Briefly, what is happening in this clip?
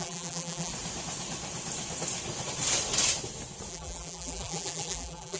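Passenger train running, heard from its open doorway: a steady rumble of wheels on the track, with louder clacks at irregular moments.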